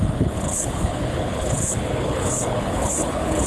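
Distant freight train hauled by four diesel locomotives approaching, heard as a low rumble. Over it a louder high-pitched buzz swells and fades about once a second.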